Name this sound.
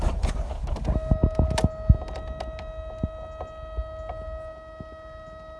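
satellite dish motor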